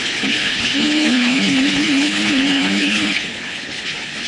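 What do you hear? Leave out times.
Husqvarna enduro motorcycle engine ridden hard, its pitch wavering up and down with constant throttle work.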